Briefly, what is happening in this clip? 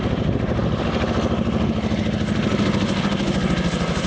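Boeing CH-47 Chinook tandem-rotor helicopter flying low overhead.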